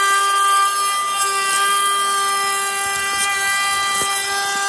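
Wood router fitted with a rabbeting bit, running steadily at full speed with a high, even whine.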